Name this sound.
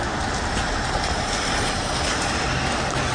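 rain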